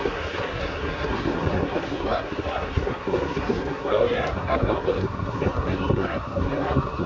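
Wind buffeting the microphone aboard a pontoon boat under way on choppy water, over the steady running of the boat's motor and water rushing past the hull.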